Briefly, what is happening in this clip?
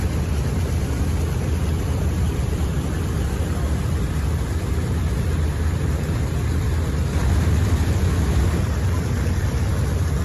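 Wright R-2600-20 Twin Cyclone 14-cylinder radial engines of Grumman TBM Avengers running up on the ground, a loud, steady, deep rumble.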